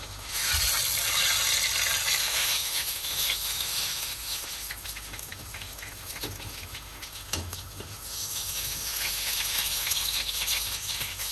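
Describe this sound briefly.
Batter-coated fish fillets frying in shallow oil in a pan: a steady hissing sizzle with fine crackles.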